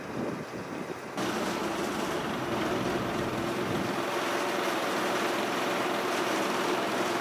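Small gasoline engine of a Harbor Freight Central Machinery band sawmill running. About a second in it jumps suddenly to a much louder, steady high-throttle run and holds there.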